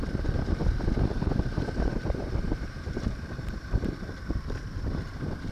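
Wind buffeting the microphone of a camera mounted on a moving Yamaha XT225 trail bike, over the bike's single-cylinder four-stroke engine running at riding speed, with uneven jolts from the tyres rattling over cobblestones.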